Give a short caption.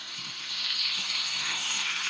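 Model Burlington Pioneer Zephyr train with a fitted Top Hobby sound decoder running past: the decoder's engine sound plays from its small speaker along with the running of the wheels and motor, heard as a high, rushing noise with faint thin whines.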